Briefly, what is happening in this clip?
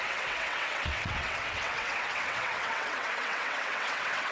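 Theatre audience applauding steadily.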